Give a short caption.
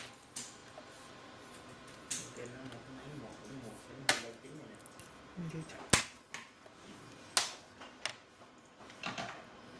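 Sharp, irregular clicks and knocks as the plastic and metal bottom case of an HP 245 G8 laptop is pressed and snapped into place by hand. The laptop knocks on the desk as it is turned over.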